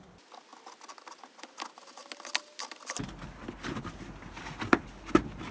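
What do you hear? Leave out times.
Irregular clicks, knocks and rustles of a stiff black plastic plant pot being handled, cut and bent into a cone by gloved hands on a table.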